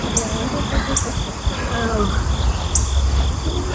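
Insects chirping in a steady pulsing rhythm, about four pulses a second, with a few faint light clicks.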